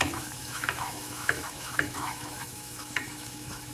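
Jaggery and butter bubbling softly in a nonstick saucepan as a wooden spatula stirs it, the spatula clicking against the pan about five times. The bubbling comes from butter just added to the melted jaggery for caramel.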